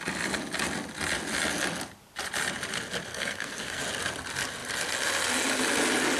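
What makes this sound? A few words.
model train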